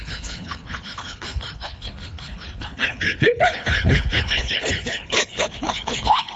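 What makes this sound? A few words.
laughter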